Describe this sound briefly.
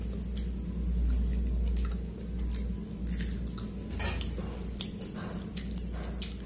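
Close-up eating sounds of chicken curry and rice eaten by hand: fingers squishing and mixing the food on the plate.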